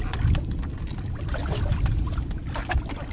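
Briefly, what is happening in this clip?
Low rumble of wind and water lapping around a small outrigger fishing boat.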